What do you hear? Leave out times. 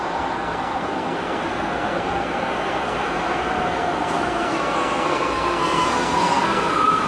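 Light-rail train pulling into an underground station and slowing: a steady rumble of wheels on rail and a whine that falls in pitch as it slows.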